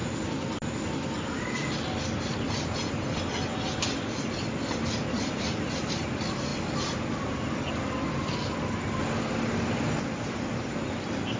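Insects chirring in a steady, even high drone over a low background rumble, with a few faint clicks.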